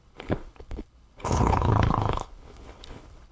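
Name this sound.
man groaning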